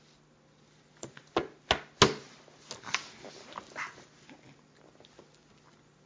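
Toddler eating spaghetti with her hands in a high chair: a run of sharp, wet smacks and clicks, four loud ones in quick succession about a second in, then smaller ones that die away.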